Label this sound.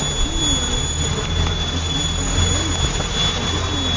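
insects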